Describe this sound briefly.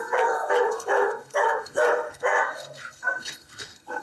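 Dogs barking in shelter kennels.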